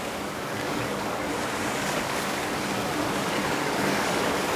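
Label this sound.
ocean surf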